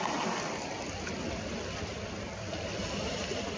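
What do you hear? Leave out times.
Sea water washing against a rocky shoreline, a steady rushing noise, with three short sharp clicks along the way.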